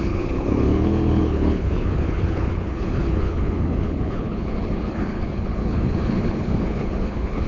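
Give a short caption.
KTM adventure motorcycle's engine running under way, its pitch shifting up and down with throttle and gear changes.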